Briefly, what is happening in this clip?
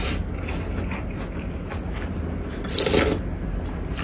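A person slurping jjamppong noodles: about ten separate wet slurps.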